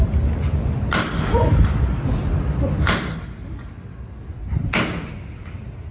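Three sharp knocks of a mallet on a wooden block held against the cathedral's bronze doors, evenly spaced about two seconds apart: the ceremonial three knocks that begin a bishop's installation.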